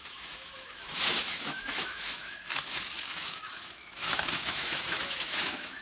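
Thin plastic carrier bag rustling and crinkling as chunks of jackfruit are put into it, in two bouts, about a second in and about four seconds in.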